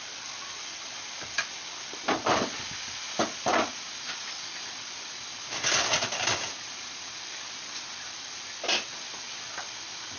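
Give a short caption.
A metal fork clinks and scrapes against a flat frying pan at irregular moments as banana cutlets are turned over, while they shallow-fry in a little oil with a faint steady sizzle underneath.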